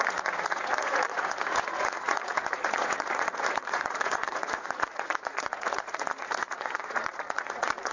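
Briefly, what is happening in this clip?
Audience applauding: dense, steady clapping.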